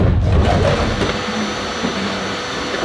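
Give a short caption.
A few knocks as a large panel is handled.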